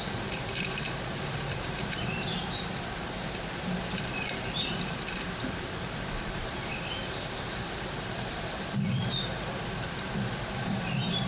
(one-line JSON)
{"title": "Linden, Randburg, South Africa - Beetles at work in the woodwork!", "date": "2016-11-06 18:30:00", "description": "Beetles coming and going to their nest in the woodwork of the patio awning. Piezo contact mics to Sony ICD-UX512", "latitude": "-26.14", "longitude": "28.00", "altitude": "1624", "timezone": "Africa/Johannesburg"}